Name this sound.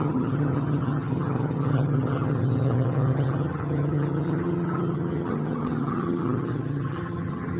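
engine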